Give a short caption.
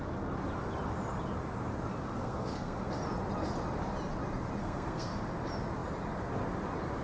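Irish Rail 8300 class DART electric multiple unit pulling away.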